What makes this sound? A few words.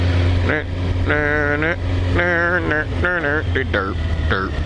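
motorcycle engine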